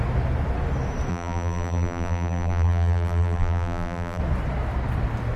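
Steady low outdoor rumble of background noise, like distant traffic, with no clear single event.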